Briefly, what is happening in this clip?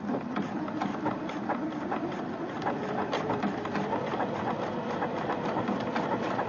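Juki F600 sewing machine stitching an applique stitch with the open toe foot: rapid, even needle ticking over a steady motor hum.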